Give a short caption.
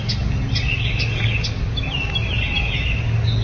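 Birds chirping: scattered short, sharp chirps.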